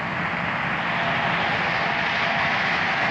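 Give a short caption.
Alstom Regio-Citadis tram-train running past on the railway line.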